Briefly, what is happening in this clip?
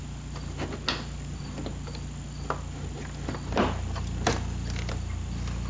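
Plastic tail-light housing of an aftermarket VLAND smoked tail light knocking and clicking against the car body as it is lined up and pressed into its opening.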